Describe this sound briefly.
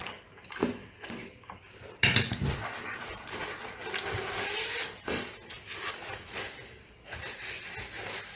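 Close-up chewing and slurping of pasta, with small clicks of a fork and spoon.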